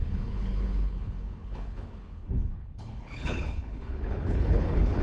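Metro train rumbling as it brakes into a station, with a short high squeal from the wheels or brakes about three and a half seconds in. Near the end the car's sliding doors open with a loud bang.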